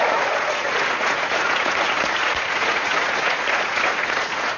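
Studio audience applauding, a dense steady clapping that eases slightly toward the end.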